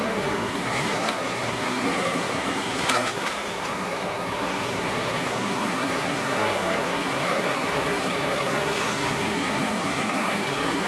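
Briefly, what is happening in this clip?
Scania N94UA articulated bus's diesel engine and drivetrain, heard from inside the bus.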